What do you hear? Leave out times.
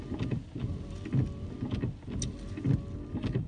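Automatic rollover car wash gantry heard from inside the car.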